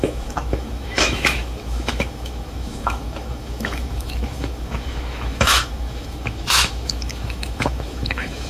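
A dog chewing and crunching on a bone, with scattered sharp cracks, the two loudest about a second apart past the middle.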